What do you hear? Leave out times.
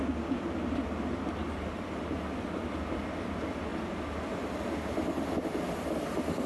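First Great Western High Speed Train running past on the near track: a steady rumble of coaches with scattered wheel clicks over the rail joints.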